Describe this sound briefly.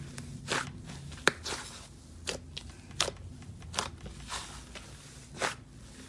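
Hands squishing and stretching a soft white slime, giving irregular sharp clicks and crackles.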